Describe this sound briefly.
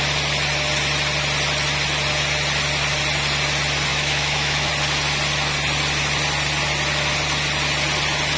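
Large log band saw running as its blade cuts through a big trembesi (rain tree) log: a steady machine noise with a constant hum.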